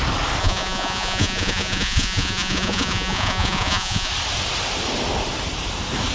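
Self-service car wash high-pressure wand spraying water onto a car: a loud, steady hiss and rush of spray over a low rumble.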